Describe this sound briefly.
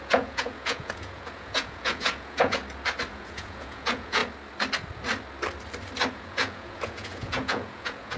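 Tile work on a large ceramic tile: cement being spread on its back.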